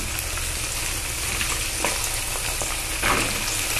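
Freshly cut flat beans frying in hot mustard oil in a kadai with chicken skin and onions: a steady sizzle, with a few faint knocks about two and three seconds in.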